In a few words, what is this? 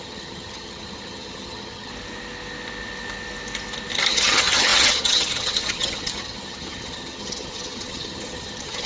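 plastic bag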